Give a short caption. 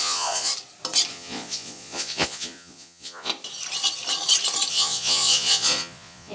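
Flat metal spatula stirring and scraping hot oil in a metal kadai, the oil sizzling steadily, with scattered sharp clinks of the spatula against the pan.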